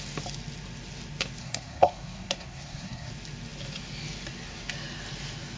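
A spoon scraping and tapping against a container while the last of the soap batter is worked out of it, with a few sharp clicks, the loudest about two seconds in, over a steady low hum.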